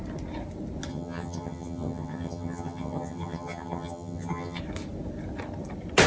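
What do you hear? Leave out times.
Silicone spatula stirring cornmeal and almond-flour batter in a glass measuring cup.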